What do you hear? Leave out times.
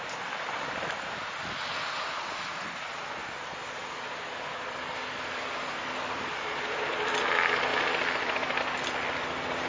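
Robinson R44 helicopter lifting off and flying closer, its engine and rotor sound growing louder.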